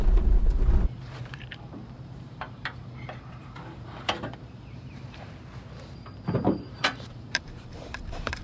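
Suzuki Carry mini truck driving, a loud low rumble heard from inside the cab, which cuts off about a second in. Then scattered light clicks and knocks as a metal ammo can is handled on the steel truck bed, with a few low thuds about two-thirds of the way through.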